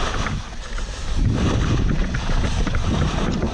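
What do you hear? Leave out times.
Wind buffeting a GoPro microphone over the rumble and rattle of a YT Capra 29 enduro mountain bike descending a dirt forest trail at speed. Frequent short knocks from the tyres and frame hitting bumps and roots.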